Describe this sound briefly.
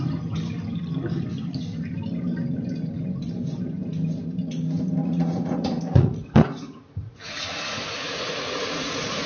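Water running from a kitchen tap and splashing into a stainless-steel sink in several steady spells, as rice is rinsed in a rice cooker's inner pot and the rinse water is poured off. A single sharp knock comes late on.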